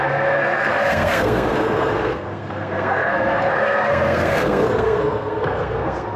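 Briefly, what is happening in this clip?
Race cars passing at speed one after another along the circuit, engine notes rising and falling through the gears.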